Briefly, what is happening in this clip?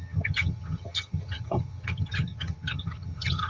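Close-up chewing of a fried fish head eaten by hand, a steady run of chews with short breaks and many sharp wet mouth clicks.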